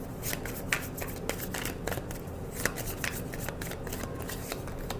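Tarot cards being shuffled by hand: a run of light, irregular clicks and flicks of card on card.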